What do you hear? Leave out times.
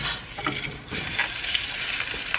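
An egg frying in a non-stick pan, sizzling steadily, with scattered clicks and scrapes of a spatula against the pan.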